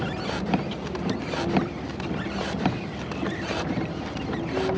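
Wind buffeting an unshielded action-camera microphone and water against a kayak hull, with many scattered small clicks and knocks.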